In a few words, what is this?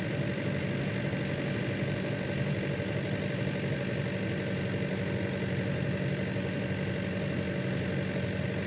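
diesel generator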